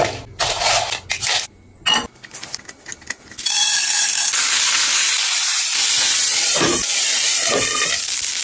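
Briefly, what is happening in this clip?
Kitchen utensils clinking and knocking against dishes and pans.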